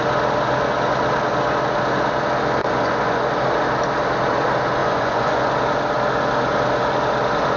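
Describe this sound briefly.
Suzuki Jimny JA11's 660 cc three-cylinder engine idling steadily with the air-conditioning running for a refrigerant recharge.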